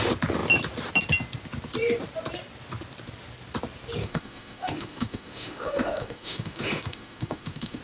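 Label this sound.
clicks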